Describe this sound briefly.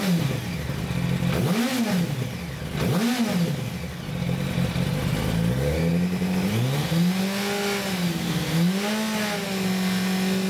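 A 2007 Yamaha YZF-R1's inline-four engine idles and is blipped repeatedly, with a few longer held revs, first through its standard twin underseat exhausts.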